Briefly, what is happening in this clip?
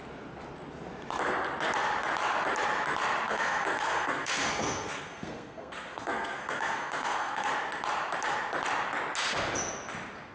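Table tennis rallies: quick clicks of the ball bouncing on the table and off rubber bats as blocks are fed in. A louder, sharper hit.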